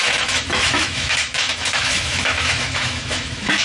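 Cookware being handled: pots and lids clinking and knocking, with plastic wrapping rustling. It comes as a run of sharp knocks, with the loudest knock a little before the end.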